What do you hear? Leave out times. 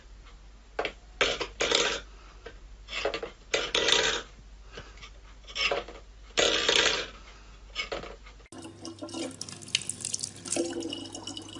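Steel pet bowls knocked and scraped on a wooden floor in a string of short bursts.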